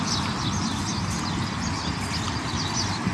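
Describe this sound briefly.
Outdoor street ambience.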